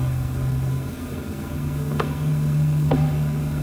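Two sharp computer mouse clicks, about two and three seconds in, over a steady low electrical hum.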